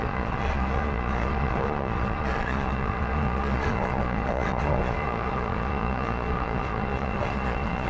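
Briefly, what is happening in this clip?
Interior running noise of a Class 458/5 electric multiple unit at speed: a steady rumble of wheels on rail with a steady electric traction whine in several pitches. A few clacks come from the wheels over rail joints.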